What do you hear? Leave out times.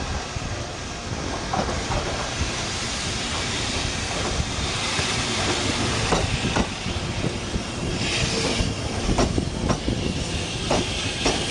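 JR E127 series electric train pulling into a station: wheels clicking over rail joints and squealing on the rails as it slows.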